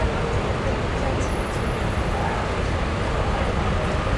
In the bus transfer station, Traffic Sound
Zoom H4n +Rode NT4